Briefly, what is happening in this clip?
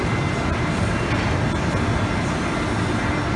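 Steady drone of a running automatic-loading CNC router line and its dust collectors, carrying a few steady hum tones.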